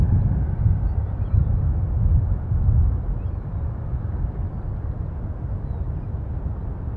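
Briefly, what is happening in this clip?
Low, uneven rumble of wind on the microphone.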